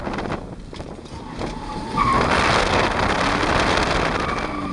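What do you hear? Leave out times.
Nissan RB25DET 2.5-litre turbocharged straight-six heard from inside the car's cabin under hard driving.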